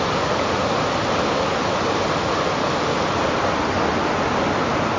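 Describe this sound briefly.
Steady rush of river water running through rapids.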